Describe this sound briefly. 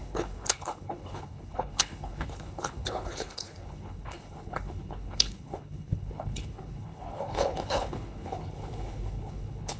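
A person biting and chewing crunchy food, with many sharp crunches coming thick and fast throughout.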